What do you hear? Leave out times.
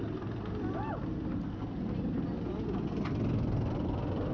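Montu inverted roller coaster train climbing its chain lift hill.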